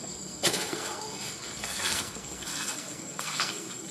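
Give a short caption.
A cricket's steady high trill runs throughout, with irregular footsteps and scuffs on concrete and grit over it.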